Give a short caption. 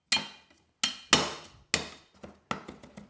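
Chinese cleaver chopping ginger on a round wooden chopping block: a few separate knocks.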